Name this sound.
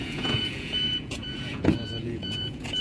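train door beeper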